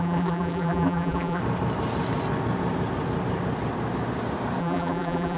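Steady drone of a ship's running machinery, an even rumble with a low hum, unchanging throughout.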